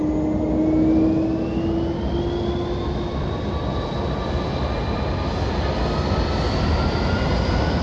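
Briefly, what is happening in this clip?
Airbus A300's Pratt & Whitney PW4158 turbofan engines whining steadily at low thrust.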